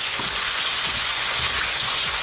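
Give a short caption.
Chopped tomatoes frying in hot oil with an onion, ginger and garlic masala, a steady sizzle with a few sharp clicks scattered through it.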